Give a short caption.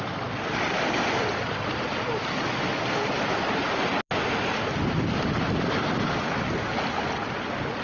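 River water sloshing and lapping, with wind buffeting the microphone: a steady rushing noise without any clear engine tone. It breaks off for an instant several times.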